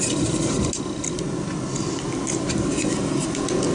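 Small clicks and taps of plastic model-kit parts being handled and pressed together, with one sharper click about a second in and fainter ones later, over a steady low background hum.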